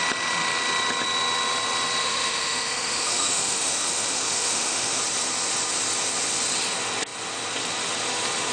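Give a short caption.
Centerless grinder running, its abrasive wheel grinding metal with a steady high hiss.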